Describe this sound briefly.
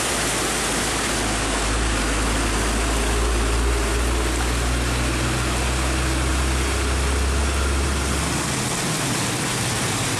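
Heavy rain falling steadily.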